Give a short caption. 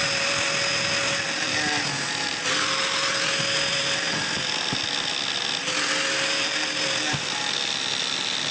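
Bosch angle grinder cutting through a motorcycle's steel centre stand with an abrasive disc, to free a stand whose pivot pin will not come out. It runs continuously, its motor whine coming through in stretches and changing several times as the disc bites into the metal and eases off.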